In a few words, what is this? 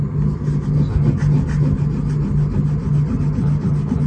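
pencil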